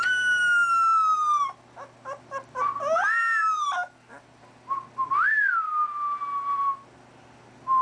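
Very young Labrador puppy howling: a string of high, thin howls, each jumping up in pitch and then sliding slowly down, with a few short yips between them.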